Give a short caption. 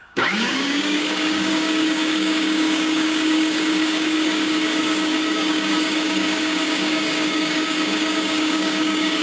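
A few sharp clicks.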